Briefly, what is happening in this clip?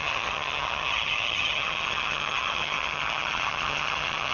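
Motorized toy trains running on plastic track.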